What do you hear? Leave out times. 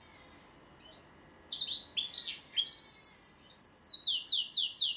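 Green domestic canary singing.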